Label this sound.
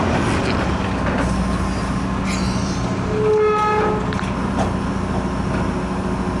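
horn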